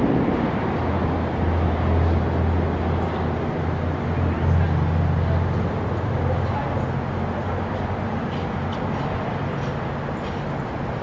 BNSF Bridge, Valley Park, Missouri, USA - BNSF Bridge
Recording from Meramec Greenway beneath the BNSF railway bridge where it crosses the Meramec River. It is a Baltimore three span through truss bridge and was built in 1923. An estimated 30 trains cross it a day. A couple is heard overhead returning from a dangerous walk to its center pier.
Saint Louis County, Missouri, United States